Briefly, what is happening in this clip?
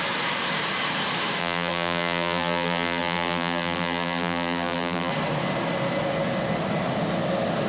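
Jet whine and roar from F/A-18F Super Hornets' twin General Electric F414 turbofans at taxi power as the fighters roll past.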